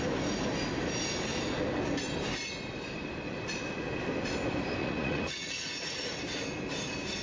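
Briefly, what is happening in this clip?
A string of Herzog open hopper cars rolling past close by: a steady rumble of steel wheels on rail with repeated clacks over the rail joints.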